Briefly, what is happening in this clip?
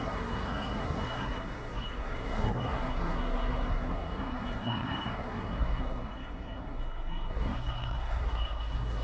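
Reversing alarm on an articulated lorry beeping in a steady, even series while the truck backs its trailer, over the low running of the Scania tractor unit's diesel engine.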